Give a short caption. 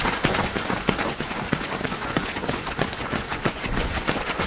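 Running footsteps of a pack of marathon runners on asphalt, a dense stream of quick footfalls, with wind buffeting the body-worn camera's microphone as a low rumble.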